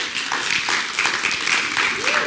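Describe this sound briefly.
A small congregation applauding: a scattering of hand claps from a sparse group of people.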